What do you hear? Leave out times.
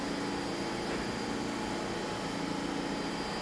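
R46 subway car standing with its doors open, its onboard equipment giving a steady, pulsing mechanical hum.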